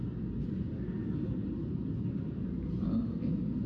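Large-hall background noise: a steady low rumble with faint, indistinct chatter from a waiting audience.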